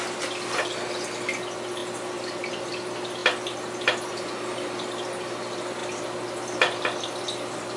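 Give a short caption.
Aquarium water noise with a steady hum, broken by scattered sharp drips at irregular moments.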